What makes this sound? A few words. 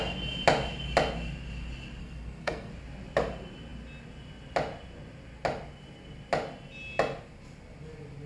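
screen tap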